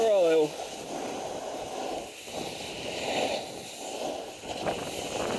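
A short voice call at the very start, falling in pitch, then the steady rush of a snowboard sliding down a groomed slope, with wind on a helmet camera's microphone.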